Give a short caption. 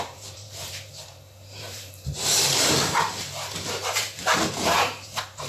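Wooden spatula scraping and stirring peanuts through sticky melted sugar in a nonstick frying pan.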